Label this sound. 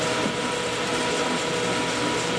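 milling machine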